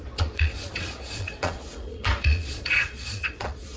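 Hands pressing and rubbing coiled lachha paratha dough flat on a plate, a soft rubbing broken by several sharp clicks and knocks, the loudest about two and a half seconds in.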